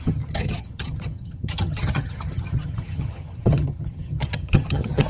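Irregular clicks, knocks and a few heavier thumps of fishing gear being handled and a person moving about in a small fishing boat, over a low rumble. The loudest thumps come a little before and after the middle.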